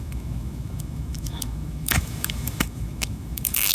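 A plastic toy ball is handled, with a few small clicks. Near the end comes a loud, brief tearing as the ball's sealing sticker is ripped open.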